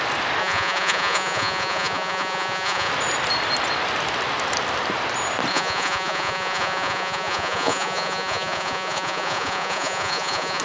Malmedy, Belgique - Cars, rain and birds
Light rain under an umbrella.
Tech Note : Sony PCM-D100 internal microphones, wide position.
Liège, Wallonie, België / Belgique / Belgien, 4 January 2022, 11:42